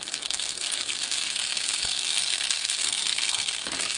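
Seeds sizzling and crackling in hot oil in a frying pan: a steady fizzing hiss dotted with fine pops.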